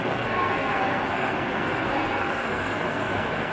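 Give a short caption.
Steady, even background noise with no distinct events, the level constant throughout.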